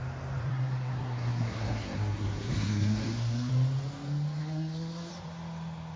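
A motor vehicle drives past on the road with a low, steady engine note. About two and a half seconds in, the pitch rises as it accelerates, and it is loudest around three to four seconds in.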